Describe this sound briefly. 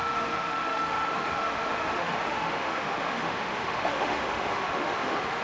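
Running noise inside a JR East 205 series 600 subseries electric train car: a steady wheel-and-rail rumble with a steady whine above it.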